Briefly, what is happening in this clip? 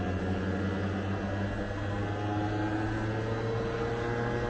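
Vespa scooter engine running under way.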